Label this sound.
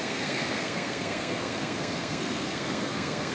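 ocean surf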